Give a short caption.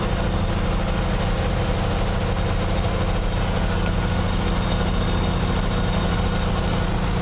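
Kenworth semi-truck's diesel engine running, heard from inside the cab as a steady low drone, with a faint high whine above it.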